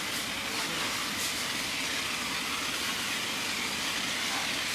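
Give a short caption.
High-pressure washer spray gun hissing steadily as it jets foam and water onto a car body, with a steady low hum underneath.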